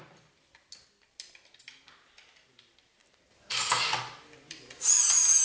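Small electric motors on an FTC robot's hang mechanism driving: a short whirring burst about three and a half seconds in, then a steady high motor whine near the end.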